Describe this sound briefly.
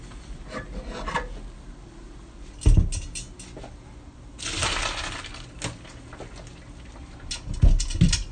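Pot of noodles boiling, with light clicks of chopsticks stirring against the stainless steel pot.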